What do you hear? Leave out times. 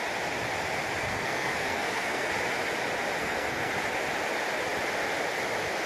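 Ocean surf washing in on a beach, a steady rush of water noise.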